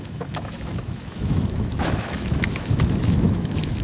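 Wind buffeting the microphone, a low rumble that gets stronger about one and a half seconds in, with scattered faint clicks.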